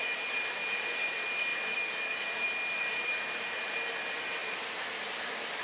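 Lionel O gauge model trains running on three-rail track: a steady rolling noise from the wheels and motors, with a steady high tone over it that stops about four and a half seconds in.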